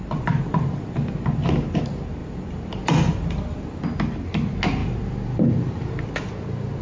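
Plastic clicks and knocks as D-cell batteries are handled and pressed into the battery compartments of a plastic aerosol dispenser. Several light ticks and a few sharper knocks, the loudest about two and a half seconds in.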